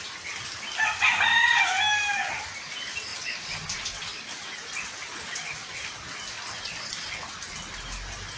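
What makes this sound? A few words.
rooster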